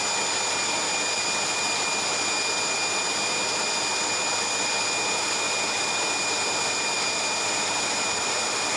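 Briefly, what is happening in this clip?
Bosch canister vacuum cleaner running steadily: a continuous rushing noise with a high whine over it.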